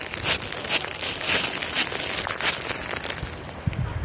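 Close crackling and crinkling noise, a dense run of small clicks over a high hiss, typical of hands rubbing on the recording phone's microphone. A brief thin tone sounds once about halfway through.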